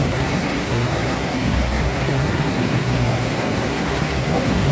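Heavy tropical downpour falling steadily on a flooded street. A vehicle engine hums low beneath the rain near the end.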